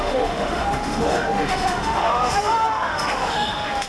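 Several voices of players and spectators shouting and calling out over one another during a five-a-side football attack, with a few sharp thuds of the ball being struck on the hard court.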